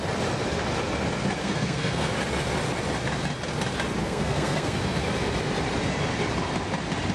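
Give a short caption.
Freight cars of a passing train (flatcars loaded with excavators, covered hoppers and tank cars) rolling by: a loud, steady noise of steel wheels running on the rails.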